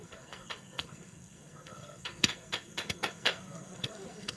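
Steel digging bar driven into the soil of a post hole: a string of sharp knocks, a few scattered, then a quick run of about half a dozen about halfway through.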